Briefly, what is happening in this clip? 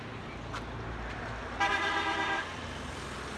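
Steady low rumble of road traffic.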